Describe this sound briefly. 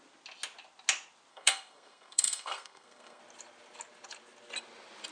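Hand tools working bolts out of the power-steering pump bracket on an Audi V6 engine: scattered sharp metallic clicks and clinks.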